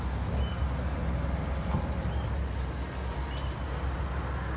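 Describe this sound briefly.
A vehicle engine idling with a steady low rumble.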